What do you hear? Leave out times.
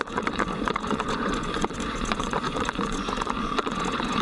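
Mountain bike ridden fast over a forest dirt trail, heard from a camera mounted on the bike: continuous rolling and rattling noise with frequent small knocks and clicks over the bumps.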